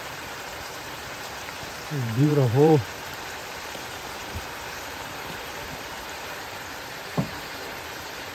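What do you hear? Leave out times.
Steady sizzle of squirrel meat frying in oil in a wok over a wood fire, with an occasional sharp click.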